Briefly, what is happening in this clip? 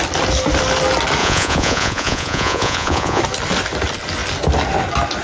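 Cardboard packaging being handled inside a printer's shipping box.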